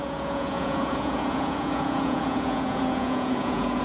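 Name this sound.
truck engine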